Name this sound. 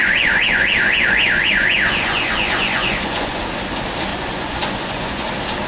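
car alarm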